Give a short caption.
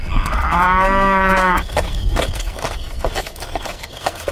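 Two cow moos.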